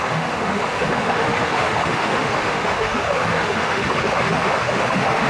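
Steady running, trickling water, even and unbroken.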